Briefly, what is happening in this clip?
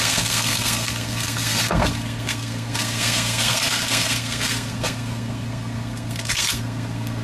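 Clear plastic wrapping crinkling and tearing as it is pulled off a replica championship belt.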